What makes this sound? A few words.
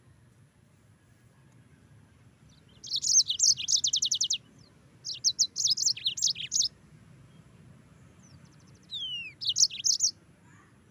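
canary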